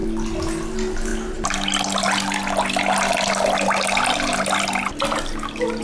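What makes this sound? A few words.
bathwater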